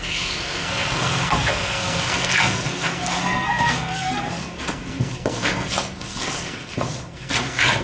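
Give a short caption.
Steel trowel slapping cement mortar onto a concrete hollow-block wall and scraping it smooth around a PVC conduit: irregular sharp slaps and knocks with scraping in between.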